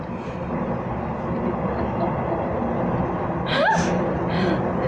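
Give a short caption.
A train passing by.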